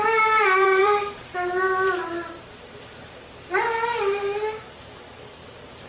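A young girl humming a short tune: three held, wavering notes, each about a second long, with gaps between them.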